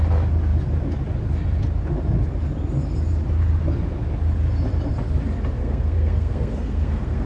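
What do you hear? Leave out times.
Sailing yacht's inboard engine running at low revs in slow ahead, a steady low drone with a few faint knocks.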